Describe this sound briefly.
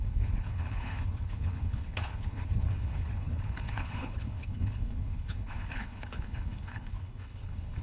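Wind rumbling steadily on the microphone over the slap and wash of water around a small boat.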